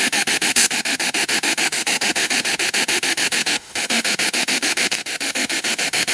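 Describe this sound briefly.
Ghost-hunting spirit box sweeping radio stations through a small blue Bluetooth speaker.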